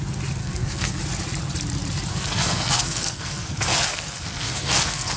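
Dry fallen leaves crunching and rustling underfoot in several brief swishes in the second half, over a steady low rumble.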